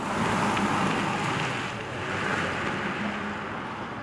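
A car driving past close by, its tyre and engine noise loudest in the first two seconds and then easing off.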